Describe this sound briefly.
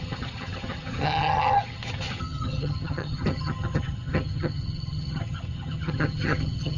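Geese honking.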